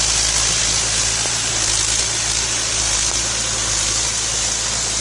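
Mahindra Yuvo 415 DI tractor's four-cylinder diesel engine running steadily under load as its Maschio rotavator churns through waterlogged mud, with an even hiss over it.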